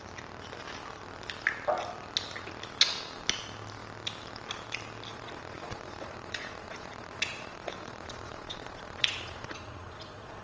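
Close-miked eating sounds of a burrito being chewed: scattered short, wet mouth clicks and smacks.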